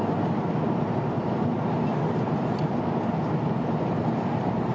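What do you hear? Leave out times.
Steady cabin noise of a jet airliner in cruise flight: the even rush of engines and airflow.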